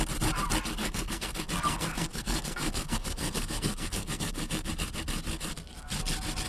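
Arrowroot tubers being grated by hand on a grater: fast, steady back-and-forth scraping strokes, several a second, as the tubers are shredded fine for starch.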